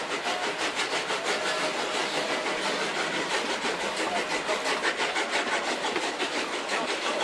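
Metre-gauge steam locomotives working hard up a steep grade, their exhaust beating in quick, even chuffs over the rumble and rattle of the carriages.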